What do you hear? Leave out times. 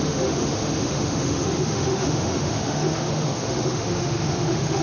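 Truck-mounted asphalt spreader at work: the Volvo truck's diesel engine and the spreader's conveyor running steadily, with a rushing hiss as asphalt pours off the conveyor into the spreading box.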